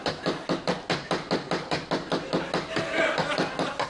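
Homemade 'stress machine' gadget being pounded by a fist on a desk: rapid, even knocking at about five or six blows a second.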